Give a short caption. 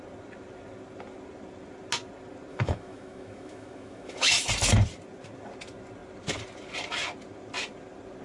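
Handling noises of bare power-supply circuit boards being moved and set down on a cutting mat: a few sharp clicks.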